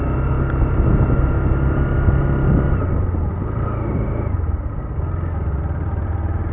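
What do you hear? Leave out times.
Lifan KPT motorcycle engine running under way, its revs rising and falling.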